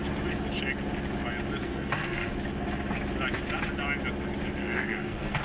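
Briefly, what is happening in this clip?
Goggomobil's small air-cooled two-stroke twin engine running steadily while the car drives along, heard from inside the cabin.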